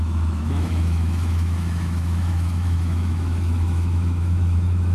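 Diesel engine of a Sany concrete mixer truck passing close by, a steady low drone.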